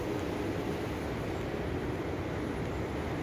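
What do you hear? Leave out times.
Steady low rumble with a faint hum.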